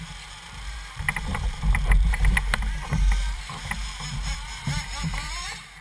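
1/8-scale RC buggies racing, their motors whining and rising and falling in pitch. Over them, from about half a second in, comes a heavy low rumble with several sharp knocks, which dies away near the end.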